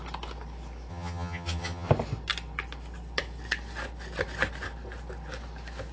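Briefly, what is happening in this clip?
Two plastic spatulas tapping and scraping on the frozen metal plate of a home rolled-ice-cream pan, chopping cream and mozzarella as it freezes.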